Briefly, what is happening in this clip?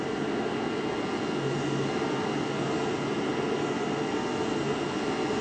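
DCZ70 flatbed oscillating-knife cutting machine running: a steady whirring like a vacuum blower, with a low hum that switches on and off in short stretches as the machine works.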